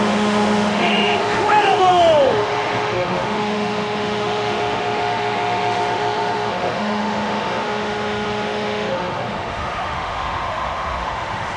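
Ice hockey arena goal horn sounding a long, steady chord for the home team's goal, stopping about nine and a half seconds in. A crowd cheers under it and carries on after it stops.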